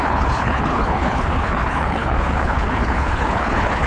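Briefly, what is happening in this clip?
Steady, dense traffic noise from a busy multi-lane freeway of cars and trucks, heard from an overpass above it.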